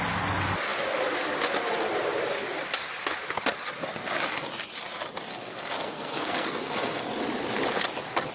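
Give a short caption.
Skateboard wheels rolling over asphalt with a steady rumble.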